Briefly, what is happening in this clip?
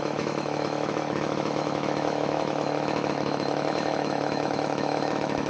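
Vintage Montgomery Ward Powr Kraft Professional 4.0 two-stroke chainsaw, made by Remington, running after a choked start.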